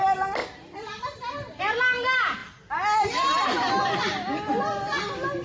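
Children's high voices chattering and calling out, loudest a little past the middle. A single sharp click comes under half a second in.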